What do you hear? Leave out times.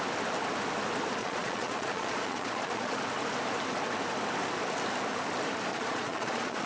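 Shallow rocky creek running steadily, an even rush and trickle of water, with one brief knock late on.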